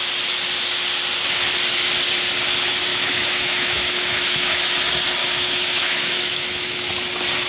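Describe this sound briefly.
Meat and rendered beef fat sizzling loudly in a very hot stainless steel frying pan, with a steady low hum underneath.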